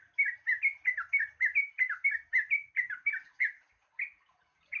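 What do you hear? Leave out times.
Yellow-vented bulbul (trucukan) calling in long runs of quick, bubbling chattering notes.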